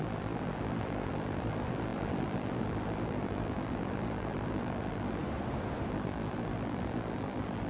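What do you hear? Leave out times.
Steady roar of heavy ocean surf and wind, an even noise with no single wave crash standing out.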